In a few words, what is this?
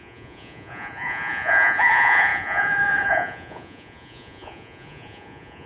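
rooster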